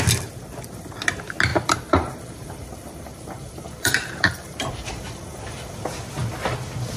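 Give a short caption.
Kitchen things being handled and set down.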